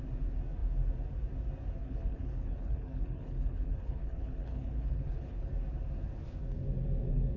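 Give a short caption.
Steady low rumble with a faint hum over it.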